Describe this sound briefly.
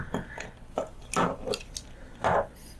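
Plastic S.H. Figuarts action figure being handled, its parts knocking and clicking as it is turned and posed: about a dozen light, irregular clicks.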